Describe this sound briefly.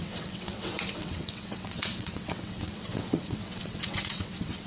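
Wood campfire crackling: irregular sharp pops and snaps, a few louder than the rest, over a low steady hum.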